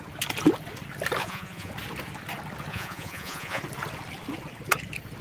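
Shallow seawater lapping and trickling among shoreline rocks at low tide, with a few short splashes and clicks scattered through.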